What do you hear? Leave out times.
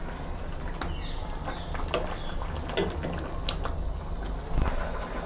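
Fish and ripe-cucumber curry simmering in a kadai on a gas burner, a steady bubbling.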